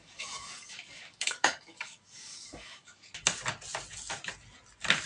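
Scattered light clicks and rustling of hands pressing laser-cut wooden truss pieces together, pushing the tangs down into their slots.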